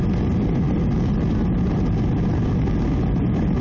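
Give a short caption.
Inside the cabin of an Airbus A319 airliner, seated over the wing: the jet engines run with a steady low rumble while the plane rolls along the runway.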